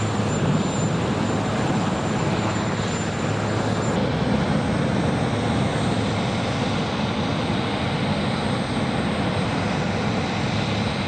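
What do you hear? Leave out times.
Aircraft turbine engines running steadily: an even rush of noise with a thin, high whine above it.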